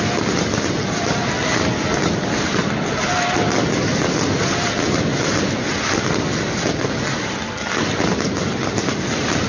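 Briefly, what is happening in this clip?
Stadium pyrotechnic rockets fired off in quick succession, a dense, continuous crackle of many sharp pops and bangs.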